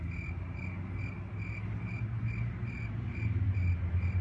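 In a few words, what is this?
cricket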